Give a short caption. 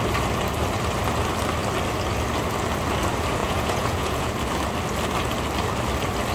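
Steady rain drumming on a corrugated metal roof, heard from underneath: an even hiss of drops with a few single taps standing out now and then.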